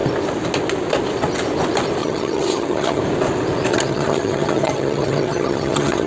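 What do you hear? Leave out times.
Irregular light clicks and taps of a Yamaha YZF-R15 V2's plastic lower fairing panel being pulled and worked off its mounts by hand, over a steady background hum.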